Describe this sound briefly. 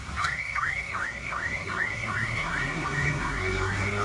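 Heavy diesel machinery running.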